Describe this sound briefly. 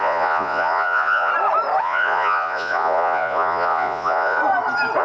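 A harnessed sled dog team barking all at once, many dogs overlapping in a dense, unbroken clamour of high calls, with some longer drawn-out calls among them. This is the excited noise of sled dogs straining in their harnesses, eager to be let go on a run.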